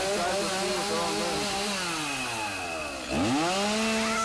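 Gas chainsaw engine revving with no cut being made: held at high revs, winding down toward idle from about halfway in, then snapping back to full throttle about three seconds in.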